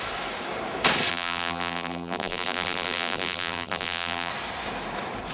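AR-15 carbines firing scattered shots from a firing line. Loud shots come about a second, two and a half and four seconds in, with fainter shots between them over a continuous echoing wash.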